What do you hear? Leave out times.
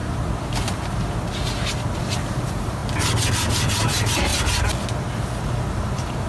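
Rubbing and scraping handling noises, in quick runs of strokes, over a steady low hum.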